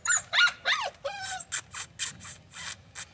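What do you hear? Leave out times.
Golden retriever puppy whining and yelping in many short, high calls, some sliding down in pitch.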